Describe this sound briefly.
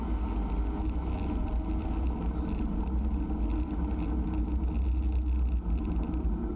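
Chevrolet C5 Corvette race car's V8 engine running hard at racing speed, heard from inside the cabin together with road and wind noise. Loud and steady, with the engine note slowly rising and falling with the throttle.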